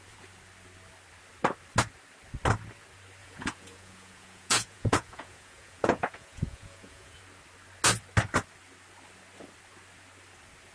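Sharp knocks and clicks of MDF parts and a cordless drill being handled on a workbench: about a dozen short strikes, some in quick pairs, with pauses between.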